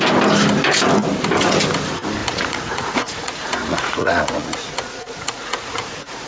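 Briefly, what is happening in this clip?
People talking, not in English.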